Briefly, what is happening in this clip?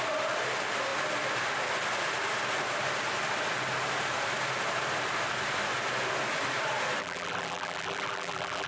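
Hot-air rework station blowing steadily: a constant airy hiss from the handpiece as it heats the metal shield on a phone motherboard to desolder it.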